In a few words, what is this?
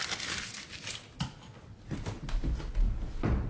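paper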